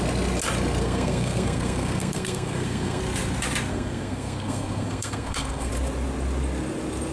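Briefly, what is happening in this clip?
Scattered metallic clinks and knocks of hand tools against a motorcycle's rear wheel hub and drum-brake parts.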